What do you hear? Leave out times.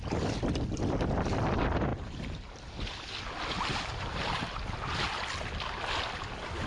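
Strong wind buffeting the microphone over choppy shallow water splashing and lapping around a wading angler.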